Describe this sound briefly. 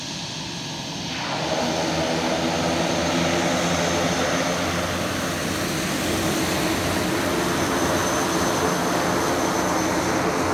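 The twin PT6A turboprop engines of a Beechcraft Super King Air 200 run on the ground as it taxis, with a steady high turbine whine that slowly grows louder.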